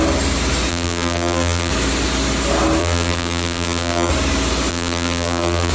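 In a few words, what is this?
machinery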